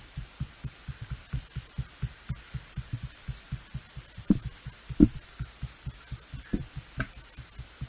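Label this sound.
toothbrush tapping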